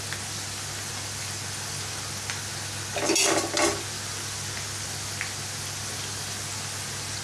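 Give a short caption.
Batter-coated cauliflower florets shallow-frying in sunflower oil in a nonstick pan: a steady sizzle with scattered pops and crackles.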